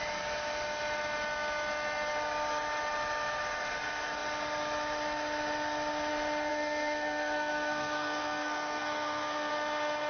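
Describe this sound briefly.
A CNC router spindle runs at speed while its bit cuts a carved pattern into a wooden board. It makes a steady whine of several tones over the hiss of cutting wood, and the pitch of some tones shifts now and then as the cut changes.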